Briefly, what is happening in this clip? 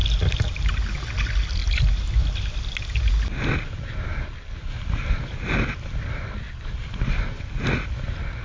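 Kayak paddling.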